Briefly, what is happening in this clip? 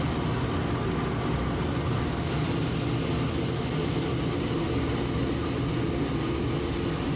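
Hydromassage bed running: its pump and water jets make a steady, loud mechanical hum with a low drone.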